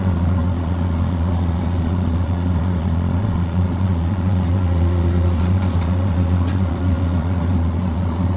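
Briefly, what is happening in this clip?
Komatsu PC200 LC hydraulic excavator's diesel engine running steadily under load, with a whine that bends in pitch now and then as the arm works. A few sharp cracks or knocks come over it.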